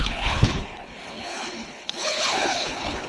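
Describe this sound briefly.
Jacket fabric rustling and rubbing against a chest-mounted camera.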